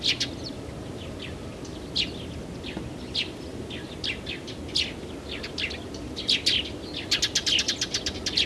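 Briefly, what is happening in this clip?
Small songbirds chirping and singing busily, with many quick sharp chirps and a few dense rapid trills, over a faint steady background hiss.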